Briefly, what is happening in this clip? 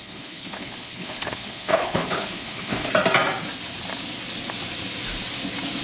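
Kitchen faucet running into a stainless steel sink while juicer parts are rinsed and scrubbed under the stream, with a few knocks of the parts against the sink.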